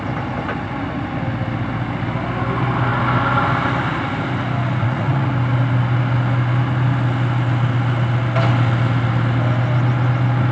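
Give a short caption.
Diesel engines of a Komatsu PC80 excavator and the dump truck it is loading, running as a steady low drone.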